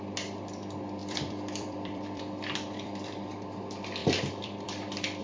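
Paper butter wrapper crinkling and rustling as a block of butter is handled on a kitchen counter, with a single knock about three and a half seconds in, over a steady low hum.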